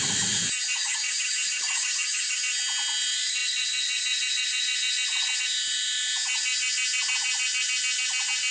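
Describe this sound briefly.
Night chorus of insects and frogs: a dense, steady high-pitched buzzing and trilling.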